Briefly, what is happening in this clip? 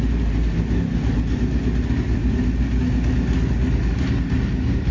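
Honda CBR four-cylinder motorcycle engine running with the carburettor intakes bare, airbox off.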